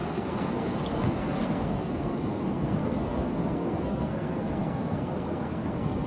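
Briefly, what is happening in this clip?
Sea water washing and surging among shoreline rocks, a steady rushing noise, with wind buffeting the microphone.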